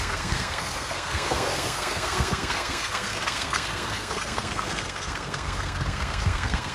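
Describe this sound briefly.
4x4 off-road vehicle driving on a rough track: a continuous low rumble of engine and tyres under a rushing noise, with wind buffeting the microphone.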